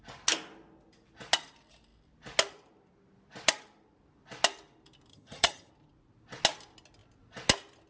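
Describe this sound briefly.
Lancer Tactical M4 CQBR airsoft electric gun firing BBs into a paper target, each shot a sharp crack.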